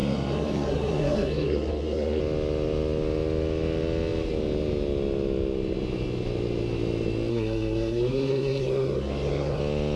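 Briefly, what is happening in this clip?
Yamaha YZF-R15's single-cylinder engine running through a Tridente F21 full-system exhaust while riding.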